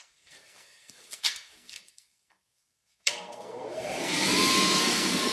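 Inflatable bouncy-house blower that feeds air to a ribbon burner forge, switched on about three seconds in. Its motor spins up with a rising whine over about a second, then runs steadily with a loud rushing noise. It is started before the gas, so that gas cannot flow back through the burner's mixing chamber.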